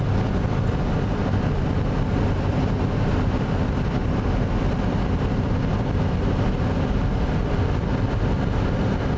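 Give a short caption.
Vehicle cabin noise while driving on a snow-covered road.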